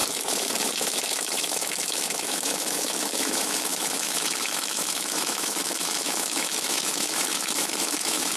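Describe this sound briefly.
Handheld shower head spraying water onto a bare foot and a tiled floor over a metal floor drain. It makes a faint, steady hiss of running water with small splashes as the foot is scrubbed.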